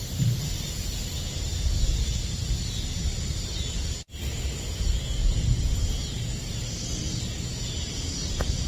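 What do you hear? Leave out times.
A steady chorus of crickets and other night insects, with a low rumble underneath.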